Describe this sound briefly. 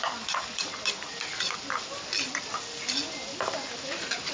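Rapid clicking and scraping of a utensil against a small steel bowl as okonomiyaki batter and cabbage are mixed.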